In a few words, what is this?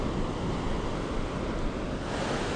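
ocean surf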